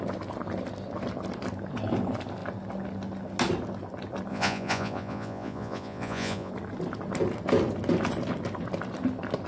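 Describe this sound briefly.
Pot of mung bean and vegetable soup boiling on a gas stove: steady bubbling with frequent sharp pops, over a low steady hum.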